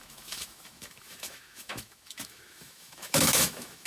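A shed door banging loudly about three and a half seconds in, after a few light knocks.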